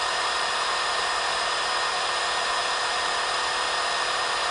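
Hot-air rework station blowing a steady stream of air: an even, unbroken hiss with a faint steady hum in it.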